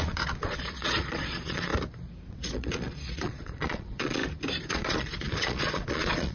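Paper banknotes and a translucent plastic binder envelope rustling and crinkling as cash is handled and tucked in: a quiet run of short, irregular crackles and soft taps.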